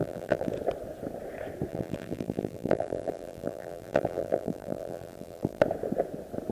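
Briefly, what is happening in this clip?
Fireworks going off.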